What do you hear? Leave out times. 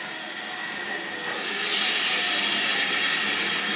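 Ivatt Class 2MT steam locomotive 46447 and its coaches rolling slowly along the platform as the train draws to a halt.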